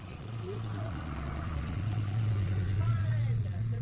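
A motor vehicle's engine rumbling as it moves past close by, swelling to its loudest about two and a half seconds in and then easing off.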